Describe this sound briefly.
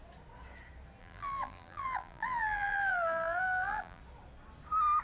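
Rottweiler puppy whining: a few short high cries.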